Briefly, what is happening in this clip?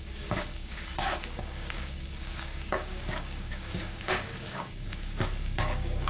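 Metal spatula scraping and knocking against a wok, in quick irregular strokes, as pounded chili, garlic and shallot paste is stir-fried in oil, with a light sizzle underneath.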